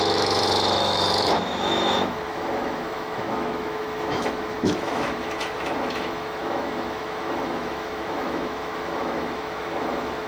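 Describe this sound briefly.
Milling machine running with its cutter gashing the leads on a ring gear's teeth: a loud, steady machine sound.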